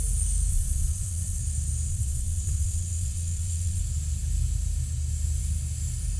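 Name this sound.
hissing breath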